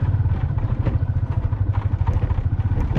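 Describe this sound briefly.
Motorbike engine running steadily as it is ridden along a rough, unpaved lane.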